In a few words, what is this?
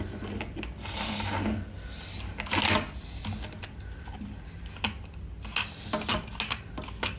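toy car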